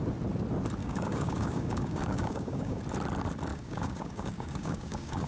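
Wind buffeting the microphone of a camera on a moving bicycle. From about half a second in, the bike rattles and clatters over uneven stone paving.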